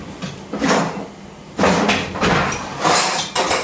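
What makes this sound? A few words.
kitchen drawer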